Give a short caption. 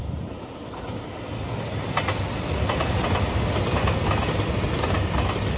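JR Shikoku 2700-series diesel limited express passing at speed: engine rumble and wheels clicking over the rail joints.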